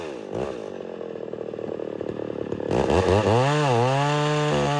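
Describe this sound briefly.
Homelite Super XL-925 82cc two-stroke chainsaw, its governor blocked off, running at full throttle while cutting a log, the engine pitch wavering as it loads and recovers.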